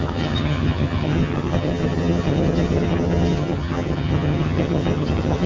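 Kubota tractor's diesel engine running steadily, a low rumble that grows louder about a second in.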